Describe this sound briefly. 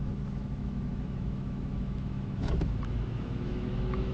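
Car engine idling steadily, heard from inside a car's cabin.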